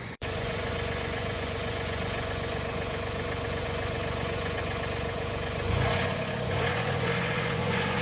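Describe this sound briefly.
John Deere 3039R compact tractor's three-cylinder diesel running steadily while the tractor drives about.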